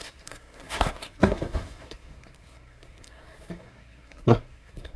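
Cardboard record box and shrink-wrapped vinyl LPs being handled on a table: a scattering of dull knocks and rustles, the sharpest near the end.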